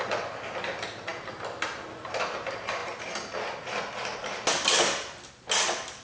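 A hex driver turning screws into a carbon fiber wing's stanchion mounts by hand: a run of small clicks and scrapes as the screws are started. Near the end come two louder rustles of the plastic sheet under the wing.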